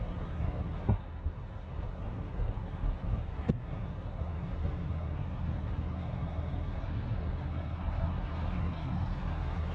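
Bobcat T770 compact track loader's diesel engine running steadily as the machine moves off, with two sharp knocks, about a second and a half and about three and a half seconds in.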